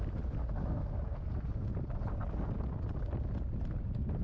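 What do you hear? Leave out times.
Wind buffeting the camera microphone on a mountain-bike descent, with the bike rattling over rough ground in many small knocks and clatters.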